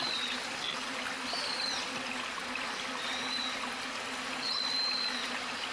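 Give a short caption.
Outdoor ambience of steadily running water.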